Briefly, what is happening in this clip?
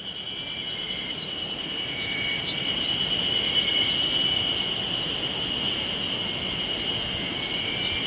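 Cicadas singing in chorus.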